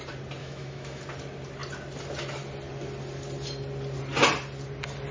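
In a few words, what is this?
light fixture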